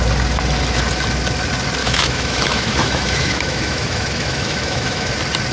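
A small cardboard box of crackling crackers being opened and handled: a few light clicks and scrapes of card, the loudest a little under two seconds in. Behind them runs a steady, low, engine-like hum.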